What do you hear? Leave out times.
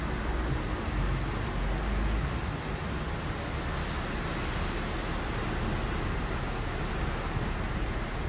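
Hong Kong electric double-decker tram running along the street, heard from the upper deck through open windows: a steady low rumble of the moving tram mixed with surrounding road traffic.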